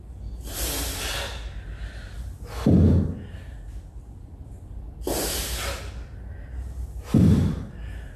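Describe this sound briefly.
Heavy, rhythmic breathing of a man working through a kettlebell swing-and-snatch set.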